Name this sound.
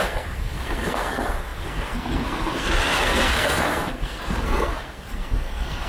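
waves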